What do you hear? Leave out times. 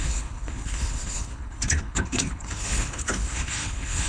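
Irregular clicks, knocks and rustling of hands working in an engine bay, seating an electric auxiliary water pump in its holder among coolant hoses and wiring.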